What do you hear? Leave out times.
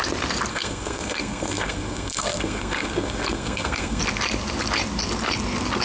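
Close-miked chewing of a mouthful of sushi roll: a run of small wet mouth clicks and soft crunches.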